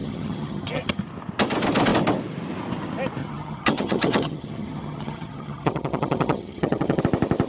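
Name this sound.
machine gun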